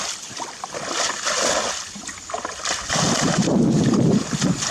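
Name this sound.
water splashing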